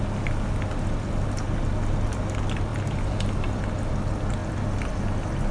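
Oil sizzling steadily around stuffed eggs frying in a shallow pan, with many small scattered pops and crackles.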